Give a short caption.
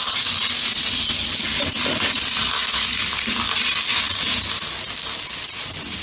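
Rice-flour vegetable roti sizzling and crackling in oil on a hot tawa.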